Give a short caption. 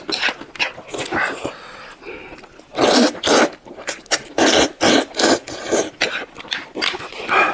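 Wide mianpi noodles being slurped and chewed, in several clusters of loud, sharp slurps with quieter stretches between.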